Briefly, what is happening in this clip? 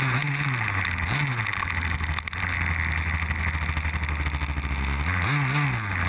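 HPI Baja RC buggy's engine heard from on board, revving up and down repeatedly as the throttle is worked.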